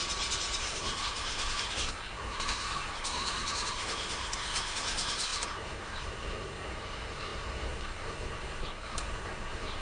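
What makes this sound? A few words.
pencil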